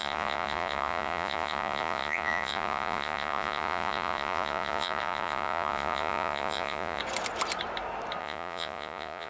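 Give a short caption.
Smartphone touchscreen taps, a scatter of light ticks, over a steady hiss.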